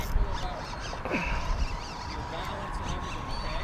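Wind buffeting the microphone as a steady low rumble, with faint voices and a faint steady high tone underneath.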